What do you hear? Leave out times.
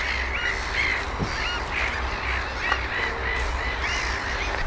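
A flock of birds calling over and over in short, hooked calls, with a low steady rumble underneath.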